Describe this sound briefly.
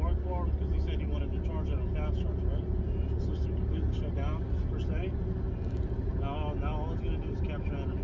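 Steady low drone of a semi truck's cab while driving, engine and road noise running evenly, with faint talk over it.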